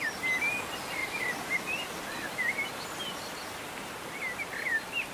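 Birds twittering in quick, short chirps over a steady background hiss. The calls pause for about a second, then return near the end.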